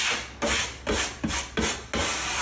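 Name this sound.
drywall knife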